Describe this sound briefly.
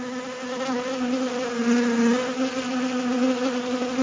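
Honeybee buzzing.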